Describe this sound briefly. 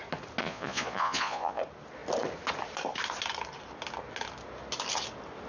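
A Samoyed puppy playing with a hard plastic cup on stone paving.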